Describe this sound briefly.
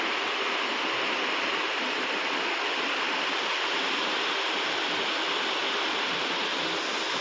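A steady, even hiss with no other sound standing out.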